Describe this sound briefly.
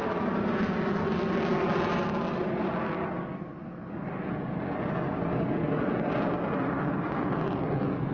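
Jet noise from an F-22 Raptor's twin Pratt & Whitney F119 turbofans as the fighter manoeuvres overhead.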